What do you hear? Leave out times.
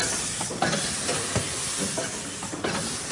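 Automatic horizontal cartoning machine for disposable nitrile gloves starting up and running: a dense clatter of clicks and knocks from its mechanisms.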